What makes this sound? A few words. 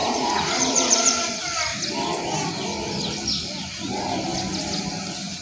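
rooster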